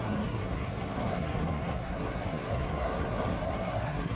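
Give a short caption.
Car driving on a paved road: engine and tyre noise.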